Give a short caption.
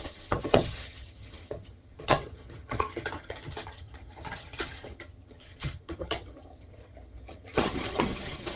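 Trading card pack wrappers being torn open and crinkled, and cards handled: a string of irregular rustles and clicks.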